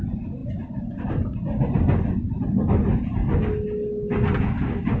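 Steady low rumble of a moving passenger train heard from inside the carriage, wheels running on the track. A brief thin steady tone sounds for about a second around the middle.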